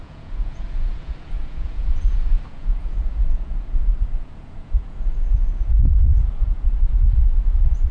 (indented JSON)
{
  "title": "UCSB Student Health - Early Morning at UCSB Student Health Field",
  "date": "2019-10-19 09:15:00",
  "description": "This recording was taken in the early hours of a warm autumn Saturday. You can hear Santa Barbara awaken in the early morning.",
  "latitude": "34.41",
  "longitude": "-119.85",
  "altitude": "24",
  "timezone": "America/Los_Angeles"
}